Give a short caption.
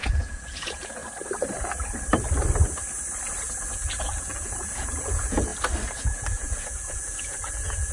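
Low rumble of wind on the microphone with scattered small knocks and faint water sounds from a small boat on a lake, over a steady faint high hiss.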